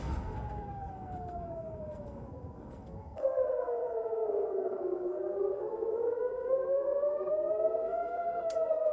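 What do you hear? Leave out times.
Civil-defence air-raid sirens wailing, warning of an incoming rocket attack.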